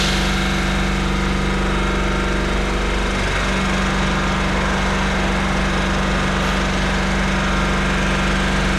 Maribor, Studenci station - waiting room
waiting room ambience at Studenci station, later a train engine starts.
(SD702 AT BP4025)
Maribor, Slovenia, 30 May 2012, ~13:00